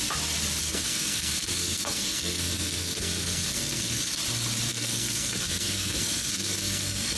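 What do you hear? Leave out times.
Sliced pork, onion and garlic sizzling in oil in a nonstick wok, stirred with a wooden spatula that knocks and scrapes against the pan at irregular intervals.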